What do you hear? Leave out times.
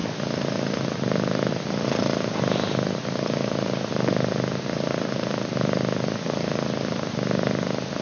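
Steady, even purring of a cat nursing her newborn kittens.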